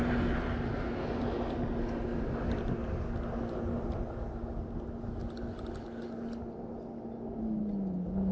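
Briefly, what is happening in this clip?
Steady engine drone from a passing motor.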